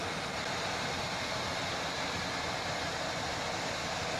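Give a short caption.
Steady, loud rushing noise of equipment cooling air and fans in a Boeing 737-800's powered avionics bay.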